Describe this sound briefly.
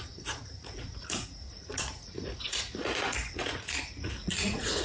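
Close-miked chewing of pork curry and rice: an irregular run of wet mouth smacks and clicks.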